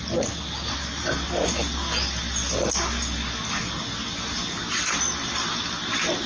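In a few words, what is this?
monkey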